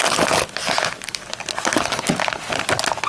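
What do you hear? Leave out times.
Lay's foil crisp packets crinkling and rustling as they are handled and squeezed.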